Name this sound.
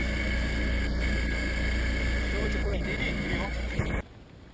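boat motor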